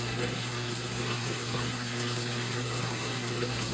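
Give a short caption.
Saltwater aquarium's water circulation running: steady moving-water noise with an even hiss over a steady low hum.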